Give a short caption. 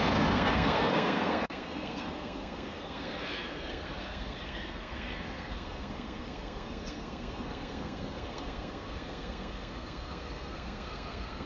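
Boeing 767 twin-jet taking off.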